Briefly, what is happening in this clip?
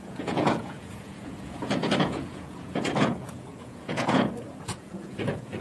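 Door-lock hardware being fitted by hand: about a dozen short scrapes and clicks of the metal rod and lock parts against the door as they are pushed through and worked.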